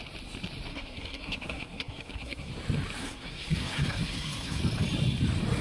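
Wind rumbling on the microphone of a moving motorcycle, over the sound of its engine and the street traffic around it. The wind noise grows a little louder about three and a half seconds in.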